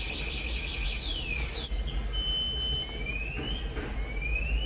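A bird whistling: a couple of falling whistles, a short held note, then two rising whistles about a second apart, over a steady low rumble.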